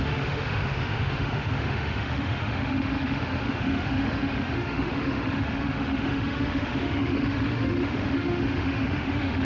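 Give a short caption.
2006 Saab 9-3's 2.0-litre turbocharged four-cylinder engine idling steadily, heard close up from the engine bay.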